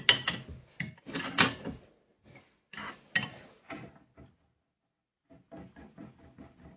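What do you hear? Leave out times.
Open-ended spanner tightening a nut on a bolt in the headstock of a Record Power Coronet Herald wood lathe. Repeated metal clicks and scrapes come in short bursts.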